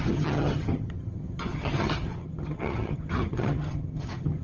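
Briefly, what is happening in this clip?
A cardboard mailer being handled and a boxed tablet slid out of it.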